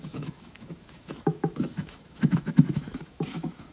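Light knocks and clicks from the drawers of a fabric-covered cardboard chest of drawers being pulled open and handled, with a quick run of knocks about two and a half seconds in.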